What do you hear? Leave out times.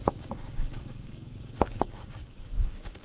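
Cleaver slicing through pork belly and knocking on a wooden chopping block.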